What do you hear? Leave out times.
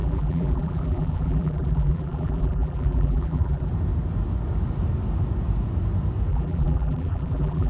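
Cabin noise of an Airbus A220 taxiing: a steady low rumble from the Pratt & Whitney geared turbofan engines at low taxi power and the rolling airframe, with a faint engine whine over it.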